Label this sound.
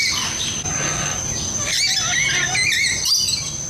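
birds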